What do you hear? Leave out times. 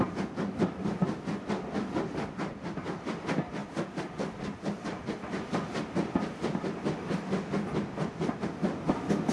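Steam-hauled train running at speed, heard from an open carriage window. A fast, even beat of locomotive exhaust chuffs rides over the rumble and clatter of the wheels on the rails.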